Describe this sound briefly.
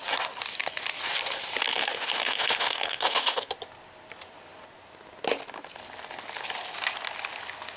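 Crinkling and tearing of a foil soup packet and the paper lid of an instant cup ramen, handled by hands in plastic gloves.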